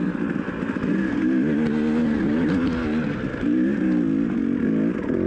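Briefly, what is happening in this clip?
2018 KTM 300XC's 300 cc single-cylinder two-stroke engine, breathing through a stock pipe and FMF Turbine Core silencer, revving up and dropping back again and again as the throttle is worked over rough trail. Clatter from the bike over rocks and roots comes and goes under the engine.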